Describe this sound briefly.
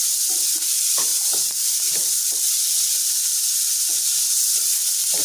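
Chopped onions, green chillies and garlic sizzling in hot oil in a kadhai with a steady hiss. A wooden spatula stirs them, scraping and knocking against the pan now and then.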